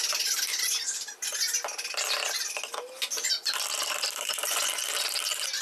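A stick stirring and scraping casting resin in a plastic cup, making a rapid scratchy clicking. It is loudest for a second and a half in the second half, with a few light knocks against the cup.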